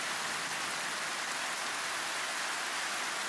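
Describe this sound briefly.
Tropical thunderstorm rain pouring down in a loud, steady hiss, with no thunder standing out above it.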